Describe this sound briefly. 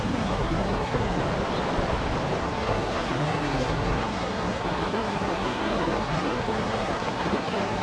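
Fast, shallow creek water rushing and churning through a narrow sandstone slot canyon: a steady loud noise of running water.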